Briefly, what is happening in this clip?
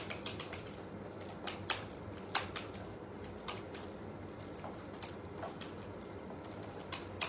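Typing on a Chromebook keyboard: short, irregular bursts of key taps with pauses between them.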